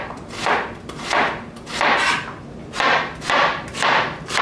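Chef's knife dicing an onion on a plastic cutting board: about eight sharp chops, roughly one every half-second, each a tap of the blade on the board with a short crunch of onion.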